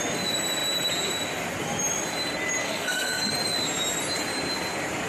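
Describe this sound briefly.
Busy outdoor market ambience: a steady wash of background noise with a few thin, high-pitched squeals that come and go.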